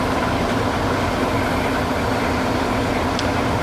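Clausing Metosa gap-bed engine lathe running with no cut, its spindle and empty chuck turning at a steady speed: an even whir with a low hum underneath.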